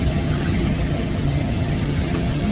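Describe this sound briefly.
Steady low rumble and hum of a GO Transit bilevel commuter train running on the rails, heard from inside the passenger coach.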